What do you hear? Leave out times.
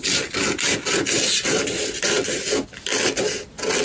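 Scissors cutting through a paper sewing pattern.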